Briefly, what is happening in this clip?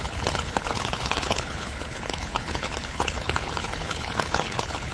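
Steady spring rain falling: an even hiss made of many fine, close drops ticking.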